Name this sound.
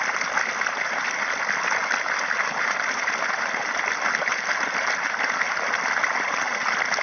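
water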